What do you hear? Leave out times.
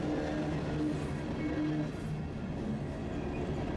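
Empty CSX coal hopper cars rolling past at close range, their steel wheels rumbling and clattering steadily over the rail joints.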